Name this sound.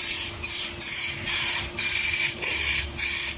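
spray can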